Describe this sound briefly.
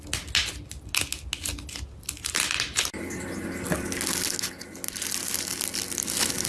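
Hands squishing slime.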